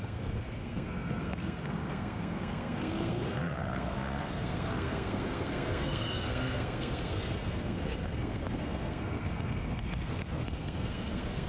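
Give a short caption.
Dirt bike engines running under way.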